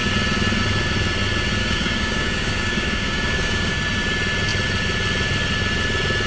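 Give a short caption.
Helicopter engine and rotor running steadily, heard from inside the cockpit, with a steady high whine over the drone.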